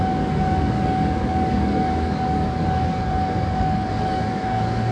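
Japanese railway level-crossing warning bell on the Randen tram line, ringing as one steady high tone over a low rumble that grows louder near the end.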